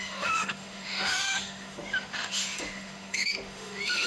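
Rainbow lorikeets calling: several short, shrill calls, the loudest about half a second and about a second in.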